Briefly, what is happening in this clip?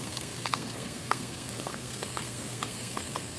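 A dog licking her mouth and foreleg over and over.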